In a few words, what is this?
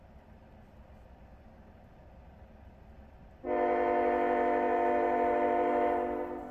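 train horn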